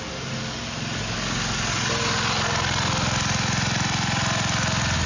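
Honda GX160 single-cylinder four-stroke engine of a homemade go-kart running, getting louder about one and a half seconds in.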